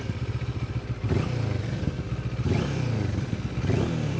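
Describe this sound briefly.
CFMoto 650 GT's 649 cc parallel-twin engine idling through its stock exhaust and free-revved in neutral in about ten sharp throttle blips, each falling back to idle; a typical twin-cylinder exhaust note.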